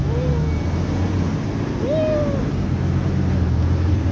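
Two short, soft animal calls, each rising and then falling in pitch, the second one louder, about two seconds apart, over a steady low hum.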